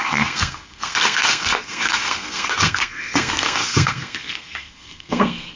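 Plastic mailing bag rustling and crinkling in irregular bursts as a package is unwrapped and its contents pulled out.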